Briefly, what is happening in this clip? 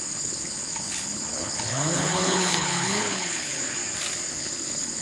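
A small engine revving up and dropping back.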